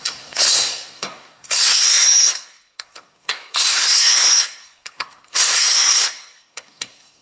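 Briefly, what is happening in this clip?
Cordless power driver spinning the cylinder head bolts out of a Briggs & Stratton 5 hp engine in about ten short runs, each beginning with a rising whine.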